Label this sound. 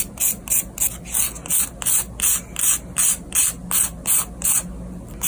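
nail file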